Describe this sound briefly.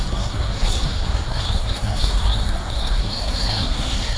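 Small birds chirping and twittering on and off throughout, over a steady low rumble of outdoor background noise.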